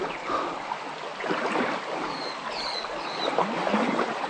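Small trout stream flowing steadily, an even rush of running water.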